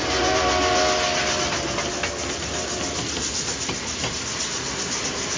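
A train sounds its horn for about a second and a half, then runs on with a steady rattle and clatter of wheels on the rails.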